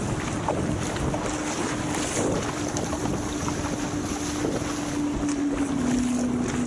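Wind buffeting the microphone over water splashing and rushing along a surfski's hull and off the paddle blades as it is paddled across choppy sea. A steady low hum runs underneath, dropping slightly in pitch past the middle and stopping just before the end.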